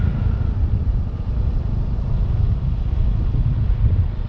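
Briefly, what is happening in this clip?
Motorcycle engine running steadily under way, with heavy wind rumble on the microphone.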